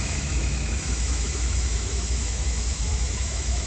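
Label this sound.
freight train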